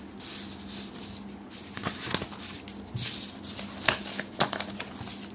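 Sheets of paper rustling and crinkling as they are moved about, with a few sharp clicks and taps, over a faint steady hum.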